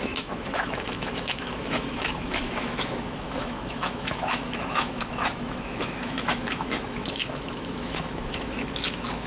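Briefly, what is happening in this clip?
A person eating cold spicy mixed noodles (jaengban guksu) close to the microphone: chewing mouthfuls with irregular wet clicks and smacks.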